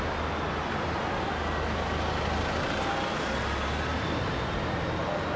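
Steady city road traffic: passing buses, vans and cars, with a low engine rumble under the tyre noise.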